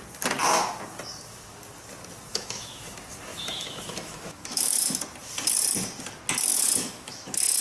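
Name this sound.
ratchet wrench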